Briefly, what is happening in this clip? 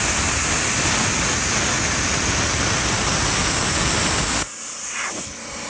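Plasma cutter cutting steel plate: a loud, steady hiss of the arc and air jet that stops and restarts several times.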